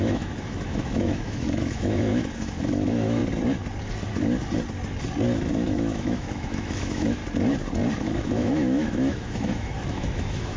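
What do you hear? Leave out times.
Dirt bike engine running through a ride on a narrow dirt trail.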